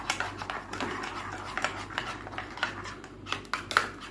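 Metal spoon stirring a thick yogurt and spice marinade in a ceramic bowl, clinking and scraping against the bowl's sides in quick, irregular strokes as the tandoori masala is mixed.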